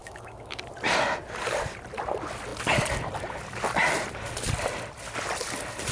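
Live decoy duck hen quacking loudly in a few separate calls, about 0.5, 2.5 and 3.5 seconds in, as she is handled and carried, over footsteps through wet, muddy grass.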